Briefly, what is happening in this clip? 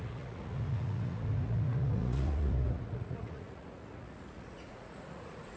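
City street traffic.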